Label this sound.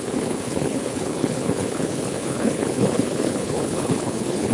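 rain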